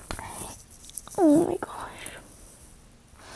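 A person's quiet, breathy vocal sounds: a few mouth clicks and breaths, with a short murmured sound that dips and rises in pitch about halfway through.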